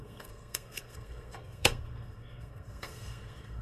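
Topps High Tek trading cards, stiff clear-plastic acetate, clicking as they are flipped through by hand: a few scattered clicks, the sharpest a little under two seconds in, over a low steady hum.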